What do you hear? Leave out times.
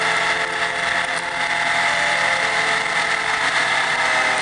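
Honda CBR1100XX Super Blackbird's inline-four engine running under way at road speed.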